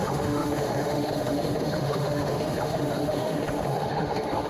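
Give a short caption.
Battery-powered toy washing machine on its spin cycle: the small motor runs steadily, turning the drum.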